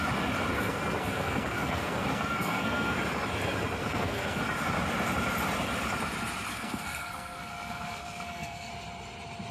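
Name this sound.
passenger train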